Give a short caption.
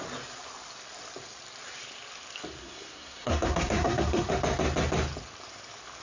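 Masala sizzling gently in a frying pan while a spatula stirs meatballs through it, with soft scrapes.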